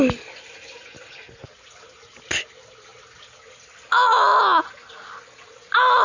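A child's voice making two short, loud, high-pitched squeals about two seconds apart, with a soft click before them.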